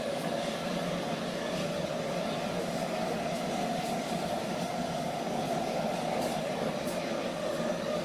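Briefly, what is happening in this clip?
Inside an NFTA Metro Rail light-rail car running along the line: a loud, steady rumble of wheels and motors with a droning tone that drifts slightly up and down in pitch, and a few faint clicks.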